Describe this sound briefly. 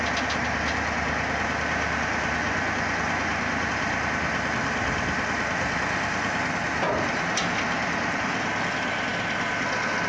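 The tub grinder's 550-horsepower Caterpillar diesel engine running steadily, with a thin steady whine over it.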